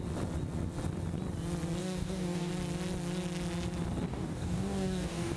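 Multirotor drone's electric motors and propellers humming steadily, heard from the camera on board, the pitch wavering up and down slightly as the motors adjust speed in flight.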